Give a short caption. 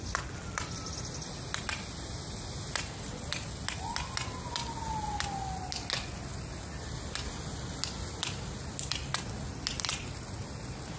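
Garden sprinkler spraying water over a lawn: a steady hiss broken by many sharp, irregular ticks.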